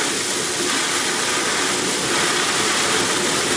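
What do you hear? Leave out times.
Spinning wheel firework hissing steadily as it throws sparks, its sound played in reverse.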